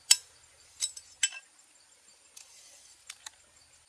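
Cooked crab shell being cracked and pulled apart by hand: a handful of sharp cracks and clicks, the loudest just after the start. Faint insect chirping repeats evenly underneath.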